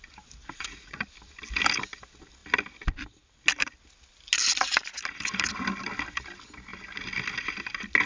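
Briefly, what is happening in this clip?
Handled rope ascender being worked up an arborist's climbing rope: irregular clicks and scraping of the device on the rope.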